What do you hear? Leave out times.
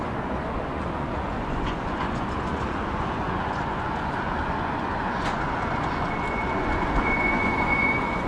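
City street traffic noise, steady throughout.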